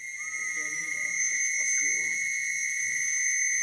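A loud, steady high-pitched tone that swells up over the first second and then holds, with a second, lower tone sounding briefly about half a second in.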